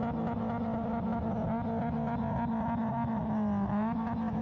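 Car engine revved up and held at high revs, its pitch steady and dipping briefly near the end.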